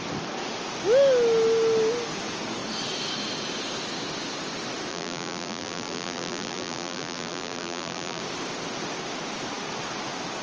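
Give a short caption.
Floodwater rushing through a swollen river in a steady, even wash of whitewater noise.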